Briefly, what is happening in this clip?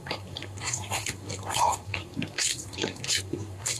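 Close-miked eating of a seafood boil: a person biting and chewing, with frequent sharp, irregular crunches and cracks.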